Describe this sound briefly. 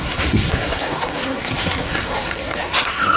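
Footsteps on asphalt.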